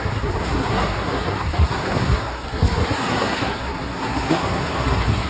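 Small sea waves washing in and lapping at the shore, with wind buffeting the microphone in a few stronger gusts.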